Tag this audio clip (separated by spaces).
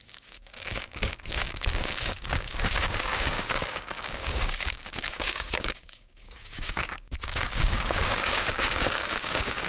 amazon bubble-mailer envelope foley handle open opening opening-package packaging perforation plastic product rip ripple rustle shake shipment shipping-material squish tap tape tearing ziplock